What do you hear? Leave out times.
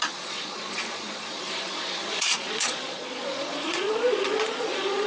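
A cordless drill run in a few short bursts, driving into a metal bracket.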